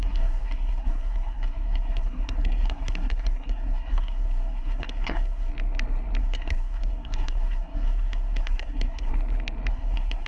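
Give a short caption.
Bicycle rolling along wet pavement, heard as a loud, steady rumble of wind and road vibration on the bike-mounted camera, with tyre noise and many small clicks and taps.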